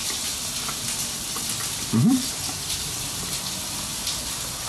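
A man tasting a piece of grilled pork gives one short hummed "mmm" about halfway through, its pitch falling. Underneath runs a steady faint hiss with light crackles.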